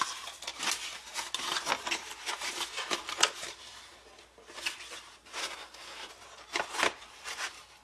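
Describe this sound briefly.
Cardboard box being opened by hand and its cardboard packing slid out: irregular scraping, rubbing and rustling of cardboard, with a few sharp knocks.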